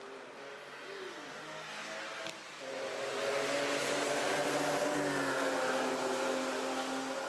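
A car engine accelerating past on a wet road, with tyre hiss. The engine note comes up sharply about three seconds in, stays loud for several seconds, then fades near the end.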